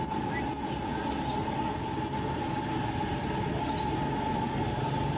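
Tofu fritters deep-frying in a large wok of bubbling oil at a street stall, with the wok's burner going underneath: a steady, loud roar with a constant whistle-like tone running through it.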